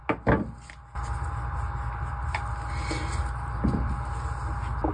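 Tools and 3D-printed plastic parts being handled on a plywood workbench. Two sharp knocks come just after the start, then a few faint taps, over a steady background hiss with a thin steady tone.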